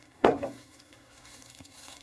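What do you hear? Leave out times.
Crinkling of disposable plastic food gloves as salted napa cabbage leaves are handled.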